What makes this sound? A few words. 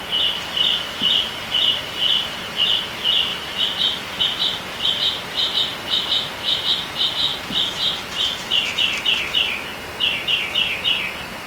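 chirping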